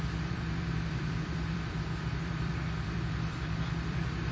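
A vehicle engine idling steadily: a low, even hum with a fast regular pulse.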